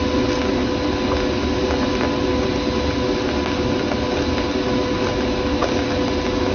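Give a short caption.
TIG welding arc on mild steel flat bar still covered in its mill scale: a steady hiss with a steady hum-like tone, broken by a few sharp crackles as the unground surface throws spatter.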